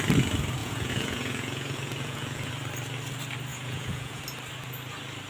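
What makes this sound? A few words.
vehicle engine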